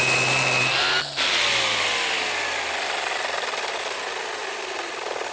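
Hyoja cordless (battery) brush cutter with nylon trimmer line running at speed with a high whine, then, after about a second and a half, released so the electric motor and line head wind down, their pitch falling steadily as they fade.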